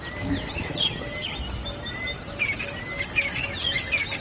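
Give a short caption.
Many birds chirping and trilling at once, a dense chorus of overlapping calls.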